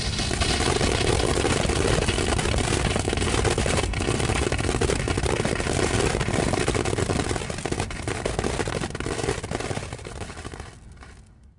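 Hand-held glitter sparkler burning with a dense crackling fizz of many tiny pops. It fades out near the end.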